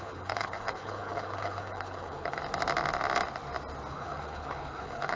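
Car engine running steadily at low speed, heard from inside the cabin; its note drops lower about two seconds in. Short bursts of noise are heard around half a second in and again around two and a half seconds in.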